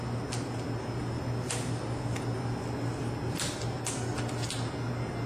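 About half a dozen sharp clicks and taps at irregular intervals as a rubber U-cup seal is worked by hand onto a steel rotary manifold spool, over a steady low hum.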